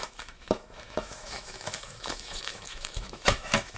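Plastic wrapping crinkling in short, irregular crackles as it is peeled off a bamboo cutting board.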